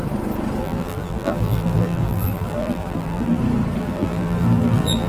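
Street traffic: a motor vehicle engine running with a steady low rumble. A brief high ring comes near the end.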